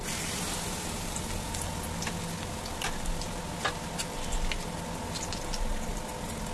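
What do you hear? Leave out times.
Marinated chicken leg quarter frying in hot oil in a nonstick pan.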